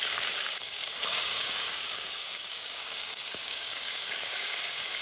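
Whole climbing perch sizzling steadily in hot oil as they fry in a wok.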